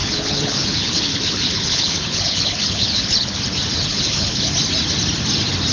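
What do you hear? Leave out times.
A chorus of many small birds chirping continuously in the trees.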